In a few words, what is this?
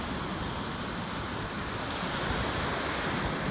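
ocean surf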